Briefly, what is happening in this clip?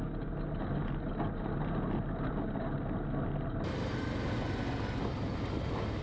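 ATV and side-by-side engines running steadily as the vehicles drive along a dirt trail, with a dense rumble of engine and trail noise.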